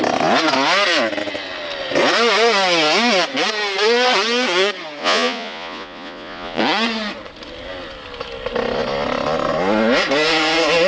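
Super Mini dirt bike engine being ridden hard, revving up and down again and again as the rider works the throttle through turns and over jumps, the pitch climbing and dropping every second or so.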